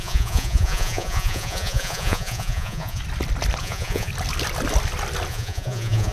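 Shallow water splashing and trickling as a dense crowd of snakehead fingerlings thrash in a concrete tank, with a hand swishing among them; many small, quick splashes.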